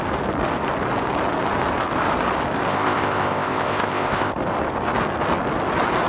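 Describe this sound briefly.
Wind buffeting a phone's microphone: a loud, steady rush of wind noise.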